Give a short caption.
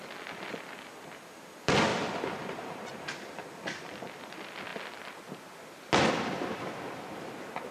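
Aerial firework shells bursting one after another.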